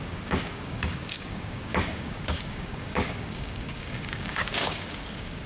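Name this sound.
chopping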